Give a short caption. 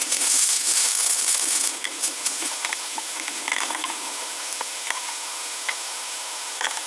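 Kitchen knife slicing a block of tikoy (sticky rice cake) on a cutting board: scattered small clicks and taps of the blade meeting the board and the sticky cake.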